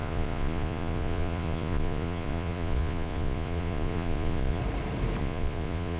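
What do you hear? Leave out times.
Amano inverter dust collector's fan running steadily, a constant rushing hum with faint steady tones.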